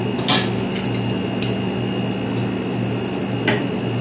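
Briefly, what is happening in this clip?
A steady mechanical hum with a thin high whine, with a few short clinks from the stainless steel cooking pot and its lid.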